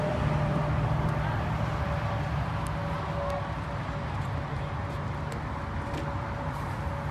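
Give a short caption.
A motor vehicle's engine running steadily with a low rumble and a faint steady hum, slowly growing fainter.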